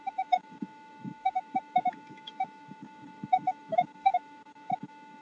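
Minelab Equinox 800 metal detector giving scattered short, low-pitched beeps as the coil is swept, over a faint steady tone.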